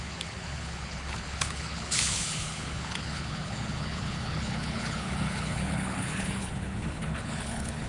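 Steady low rumble of a running vehicle engine, with a short hiss a little over one and a half seconds in.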